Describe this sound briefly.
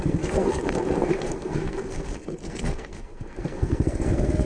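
Suzuki DR200's single-cylinder four-stroke engine pulling the motorcycle along a trail, revs rising and falling with the throttle.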